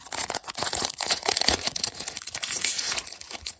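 Foil wrapper of a 2022 Bowman Platinum trading-card pack being torn open and crinkled in the hands: a dense run of crackles.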